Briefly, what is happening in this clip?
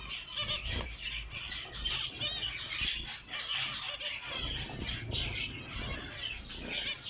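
A flock of aviary finches and their chicks chirping, many short high-pitched calls overlapping and repeating without a break.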